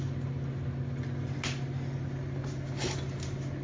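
Light handling clicks and knocks as a metal cake pan is lifted out of an Instant Pot on a silicone sling and set down, with one sharper click about one and a half seconds in, over a low steady hum.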